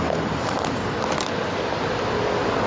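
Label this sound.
paper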